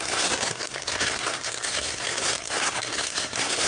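Clear plastic bag crinkling in irregular crackles as a tripod wrapped inside it is handled and the bag is worked open.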